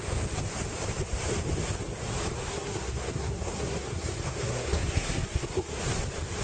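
Strong wind of about 25 knots buffeting the microphone in a gusty rumble, over the wash of waves breaking on the shore.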